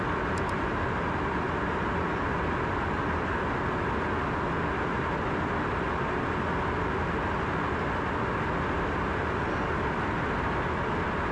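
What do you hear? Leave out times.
Steady cabin noise inside an Embraer ERJ-145 in flight: an even rush of airflow and the drone of its rear-mounted Rolls-Royce AE 3007 turbofans, with a faint steady high tone.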